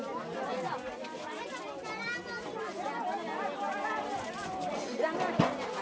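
Crowd chatter: many people talking at once, overlapping voices with no single speaker standing out, and one sharp knock near the end.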